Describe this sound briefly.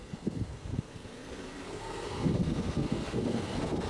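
Subaru Legacy Touring Wagon 2.5i's EJ25 2.5-litre flat-four boxer engine, revved with no load while parked.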